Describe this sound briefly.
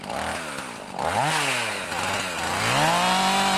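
Husqvarna 450 chainsaw's 50 cc X-Torq two-stroke engine running.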